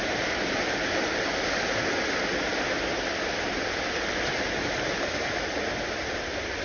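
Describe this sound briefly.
Gentle waves from a calm sea washing onto the shore: a steady surf hiss.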